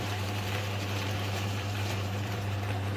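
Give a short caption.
Electric meat grinder running with a steady low hum, its auger crushing hard swirl lollipops with crunching and cracking.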